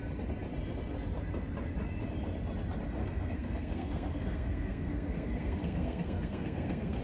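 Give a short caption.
Freight cars of a long Norfolk Southern mixed manifest train rolling past at close range: a loud, steady rumble of steel wheels on the rails.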